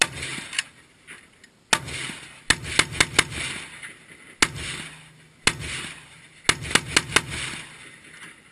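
Semi-automatic AR-15-style rifle fire: about a dozen sharp shots, some single and two quick strings of four, each trailing off in an echo.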